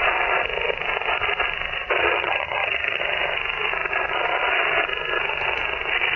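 Upper-sideband receiver audio from a software-defined radio on the 27 MHz CB band: a steady hiss of static cut off above about 3 kHz. Its character changes abruptly a couple of times as the receiver is tuned across the band.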